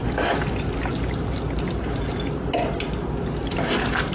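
Fettuccine in creamy Alfredo sauce being tossed with metal tongs in a nonstick pot: soft, irregular wet squelching. A sharp clack comes a little past halfway, with a lighter one just after, as the tongs knock against the pot.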